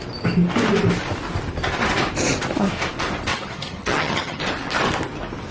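Rustling and clatter of small items being handled and packed into a handbag, a run of short scrapes and clicks with one sharper, louder rustle about four seconds in.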